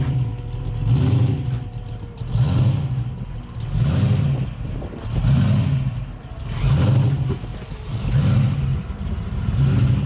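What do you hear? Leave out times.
Holden Premier's engine running at idle from its exhaust.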